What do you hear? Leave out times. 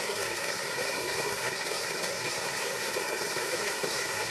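Sand-and-water slurry gushing steadily from the outlet of a sand-pumping discharge pipe into a flooded plot, with a steady, even-pitched drone running under the rush.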